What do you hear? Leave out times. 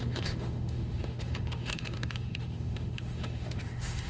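Close handling noise on a small kayak: scattered clicks, knocks and rubbing from fishing tackle and the hull, over a steady low hum.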